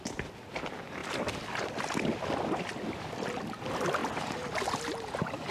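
River water sloshing and splashing in a shallow, fast flow as a barbel is returned by hand, with a bird cooing in the background in the second half.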